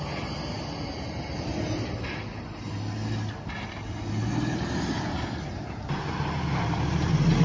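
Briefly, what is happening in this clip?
Semi truck's diesel engine running under way while hauling a heavy load, a low drone that swells and eases over and over.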